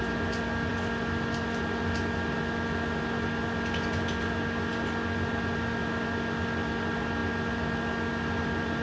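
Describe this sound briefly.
Steady electrical hum with several fixed tones, with a few faint clicks from a computer keyboard and mouse in use.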